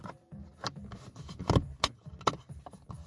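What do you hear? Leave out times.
Plastic cover over a rear-view mirror base being handled and pressed: a run of irregular plastic clicks, taps and rattles, with dull handling bumps.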